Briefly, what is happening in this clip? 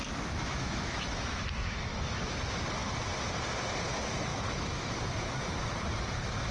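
Ocean surf breaking and washing up the sand in a steady rush, with strong wind buffeting the microphone.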